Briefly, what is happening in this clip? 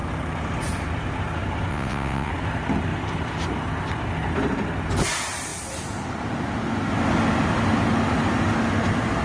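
Garbage truck's diesel engine running.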